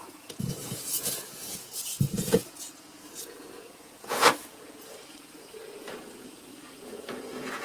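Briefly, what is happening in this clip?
Hands rummaging in wood-shaving nest bedding and picking up hens' eggs: faint rustling with scattered soft knocks and clicks.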